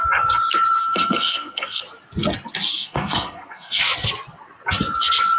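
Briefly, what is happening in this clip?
Clicks, knocks and rustling from a webcam being handled and repositioned close to its microphone.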